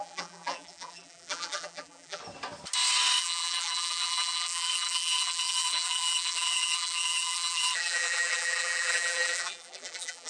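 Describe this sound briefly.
Drill press motor running steadily while a twist bit drills holes through a thick steel plate, in two long bouts that each end in a louder stretch of cutting. Between the bouts come quieter clicks and rattles of drill bits being handled and changed.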